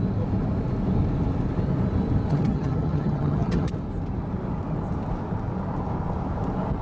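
Steady road and engine noise of a car heard from inside the cabin while driving, a low rumble with a few sharp ticks; it drops slightly in level about three and a half seconds in.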